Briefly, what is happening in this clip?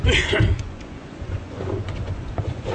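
Kayak paddle being shifted across a plastic kayak, knocking and bumping against the hull with some rustling.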